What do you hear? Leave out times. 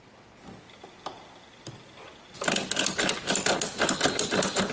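Plastic and metal hose fittings clicking and rattling as a spray hose is handled and fastened onto a sprayer's outlet coupling: a few single clicks.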